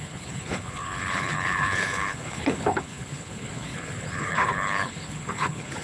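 Two faint, drawn-out animal calls: one starting about a second in and held for over a second, a shorter one near the end. A few light clicks come in between.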